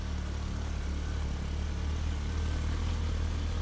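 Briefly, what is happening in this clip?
Small motorcycle engine running steadily under load, a continuous low drone heard from on the bike as it climbs a dirt track.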